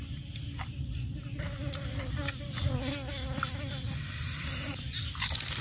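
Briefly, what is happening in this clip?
A fly buzzing close by.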